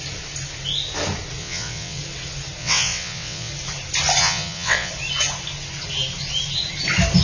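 Small, sharp water splashes, several in a few seconds, in shallow water crowded with snakehead fry, over a low steady rumble. A heavier dull thump comes near the end.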